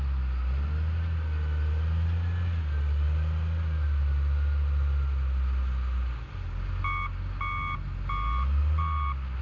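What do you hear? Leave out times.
John Deere 624J wheel loader's diesel engine running.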